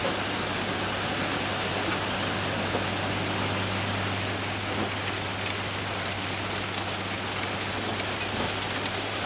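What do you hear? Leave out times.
Railway track maintenance machine working: a steady low engine hum under a dense, even hiss, with a few faint clicks.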